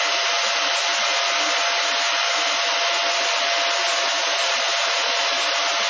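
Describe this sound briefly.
Silverfish 28 MH/s Litecoin ASIC miner running under full mining load. Its cooling fans make a loud, steady rushing noise with a constant mid-pitched hum.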